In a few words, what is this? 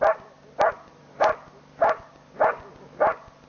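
dog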